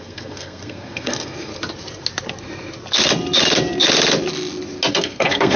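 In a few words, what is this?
cordless ratchet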